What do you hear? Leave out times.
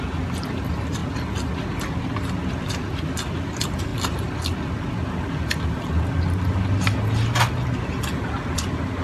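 Close chewing of rice and shrimp, with many short wet mouth clicks and smacks.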